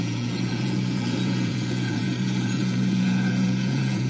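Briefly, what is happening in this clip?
1/6-scale RC M3 half-track driving over dry grass.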